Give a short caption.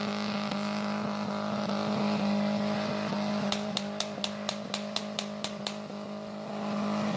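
Car engine held at steady high revs with a constant, unchanging pitch.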